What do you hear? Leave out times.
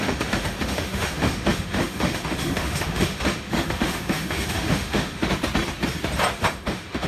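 Freight cars of a Union Pacific gravel train rolling past, their steel wheels clicking over the rail joints in a steady stream with a continuous rumble.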